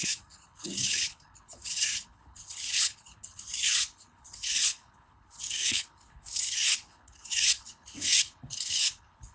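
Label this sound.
knife cutting sand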